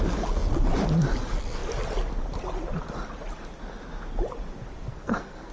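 Stream water splashing close by with wind buffeting the microphone, loud at first and dying away over the first few seconds. Two short knocks come near the end.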